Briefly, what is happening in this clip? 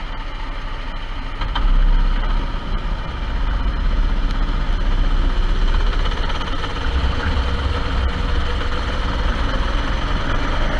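Go-kart engine running.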